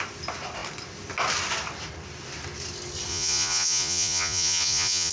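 Cumin seeds dropped into hot mustard oil in a kadhai, starting to sizzle and crackle. There is a light tap about a second in, then the crackling builds and grows steadily louder over the last few seconds.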